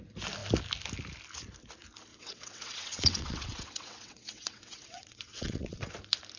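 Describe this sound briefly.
Hands kneading, squeezing and stretching glossy slime with small beads mixed in, making wet squelches and many short sticky clicks and pops at an uneven pace.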